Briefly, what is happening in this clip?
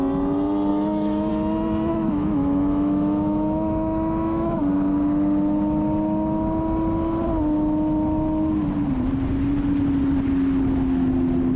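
600-class supersport motorcycles on a race track.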